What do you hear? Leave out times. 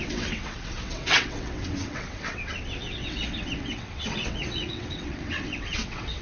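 Caged domestic pigeons cooing softly, with several quick runs of high chirping calls.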